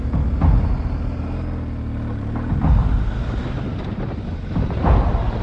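Motorcycle engine running steadily under way, with a few short knocks.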